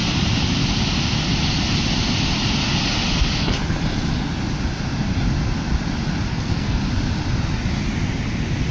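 Caribbean surf breaking and washing up a sand beach: a steady rushing noise with wind rumbling on the microphone. The higher hiss of the wash eases about three seconds in.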